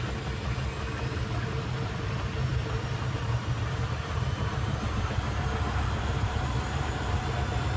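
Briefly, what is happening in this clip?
Beko front-loading washing machine drum spinning up during a rinse-stage spin, its motor whine rising slowly in pitch and getting gradually louder as the drum gathers speed.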